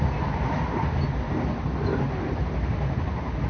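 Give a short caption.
Class 334 Juniper electric multiple unit heard from inside the passenger saloon, running at speed: a steady low rumble of wheels on rail under the drone of the traction motor cooling fans.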